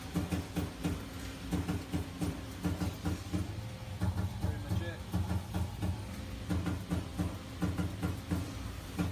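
Shop machinery running with a steady, rhythmic low throb, about three pulses a second.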